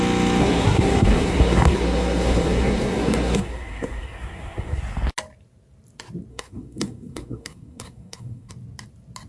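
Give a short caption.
Home espresso machine's pump running with a steady buzzing hum while a shot brews into a glass mug, with a few clicks on top.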